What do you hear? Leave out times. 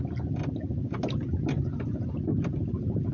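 Small wooden fishing boat afloat at sea.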